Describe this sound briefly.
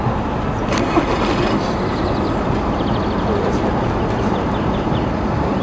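Class 155 electric locomotive and its loaded car-transporter train rolling closer.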